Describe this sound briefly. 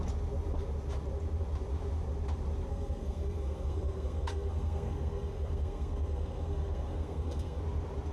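Twin 7.4-litre (454 cubic inch) GM V8 inboard engines of a Sea Ray 330 Sundancer idling with a steady low rumble. A few sharp light clicks are scattered through.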